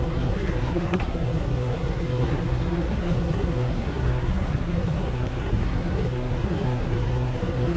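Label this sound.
machinery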